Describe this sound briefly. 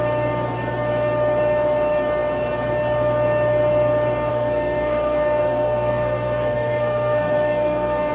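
Steady hum of running industrial machinery in a plant room.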